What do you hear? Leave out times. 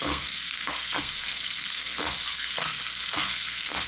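Sliced kielbasa frying in bacon grease in a cast iron skillet, with a steady sizzle.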